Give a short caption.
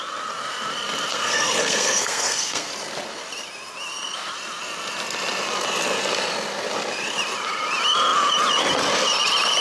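Brushless electric motor and drivetrain of a 1/10-scale short course RC truck whining, with its tyres running over grass.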